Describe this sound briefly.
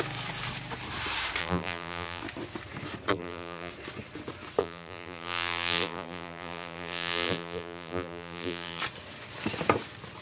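Plastic wrapping crinkling and rustling, with scrapes and knocks of foam packing and cardboard, as a boxed sandwich maker is worked out of its packaging. The rustles come in short irregular bursts, among scattered taps and clicks.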